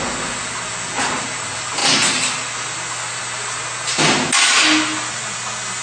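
MOPA fiber laser marking machine running while it marks steel: a steady low hum with a faint high whine. Several short knocks and clatters break in, the loudest about four and a half seconds in.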